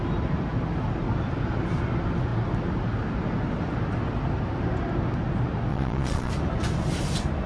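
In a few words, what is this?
vehicle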